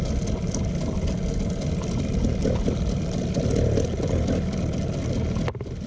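Small boat's outboard motor running steadily as the boat travels, with a brief sudden cut near the end.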